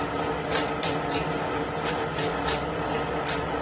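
Tarot cards being shuffled by hand: faint, irregular papery clicks and flutters, over a faint steady hum.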